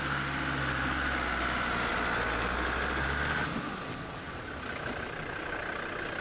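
Motorboat engine running steadily. About three seconds in it cuts off abruptly and gives way to a quieter car engine running as a vehicle drives up.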